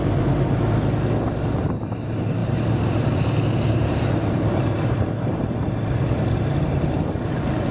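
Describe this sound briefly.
Marine diesel engines of a tug and a ship manoeuvring close by, a steady low drone, with propeller wash churning the water.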